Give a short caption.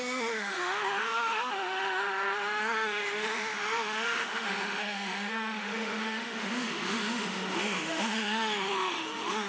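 Several classic 50cc two-stroke motocross bikes racing, their engines heard together, each revving up and down as the riders work through the track.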